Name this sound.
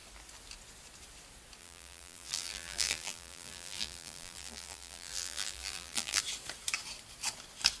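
cloth rubbing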